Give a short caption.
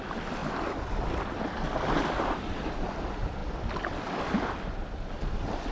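Wind buffeting the microphone, with a continuous rumble and surges of noise, over the wash of the sea.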